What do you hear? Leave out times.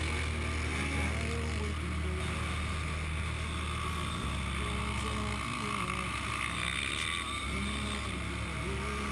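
Three-wheeled ATV engines running on the move, their pitch rising and falling as the throttle is worked, over a steady low rumble.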